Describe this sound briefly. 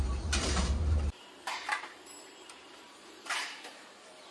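Stainless steel canisters and lids knocking and clanking a few times.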